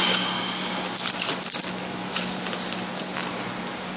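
Light clicks and taps of fingers handling the LCD video cable and its connector against the laptop screen panel, a brief rustle first, then a quick cluster of clicks about one and a half seconds in and a few scattered ones after.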